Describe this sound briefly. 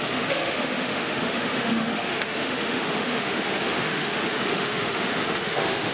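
Automated food-factory machinery running: a steady, dense mechanical clatter with a few faint knocks.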